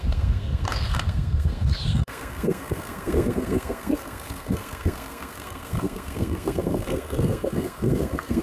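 Mountain bike riding along a paved path: tyre rumble with a patter of small knocks and rattles, and wind on the microphone. The sound changes suddenly about two seconds in, where heavier wind rumble gives way to the lighter rolling noise.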